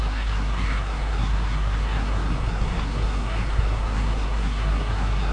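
GE 45-ton diesel switcher locomotive moving slowly along the track, its engines giving a steady low rumble.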